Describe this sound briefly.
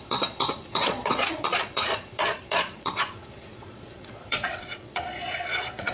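Hot oil tempering poured into a pot of sambar with a brief sizzle.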